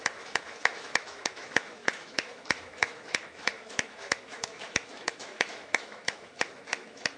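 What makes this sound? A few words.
applause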